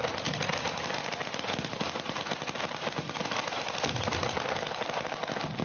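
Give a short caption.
Fireworks firing in a continuous rapid barrage of bangs and crackles, without pause.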